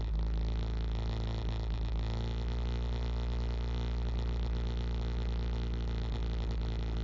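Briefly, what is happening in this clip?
ATV engine running steadily at low speed.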